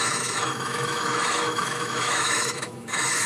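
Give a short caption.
Carbide turning tool scraping out the inside of a tea tree vase spinning on a wood lathe.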